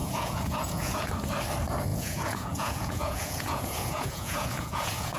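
A pit bull panting, short breaths about three a second, over low rustling and handling noise.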